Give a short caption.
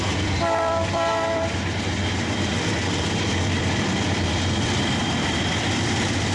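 Diesel-hauled intermodal freight train passing, the locomotives' engine rumble giving way to the steady rolling and wheel-on-rail noise of double-stack container cars.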